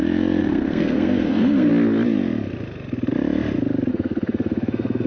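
Dirt bike engine revving up and down in a few throttle blips, then running at lower revs with an even, rapid chugging pulse.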